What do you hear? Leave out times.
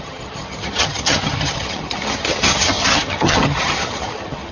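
Old rice paper being torn and peeled off a wooden shoji screen's lattice by hand: irregular rips and crinkling rustles, with occasional knocks of the wooden frame.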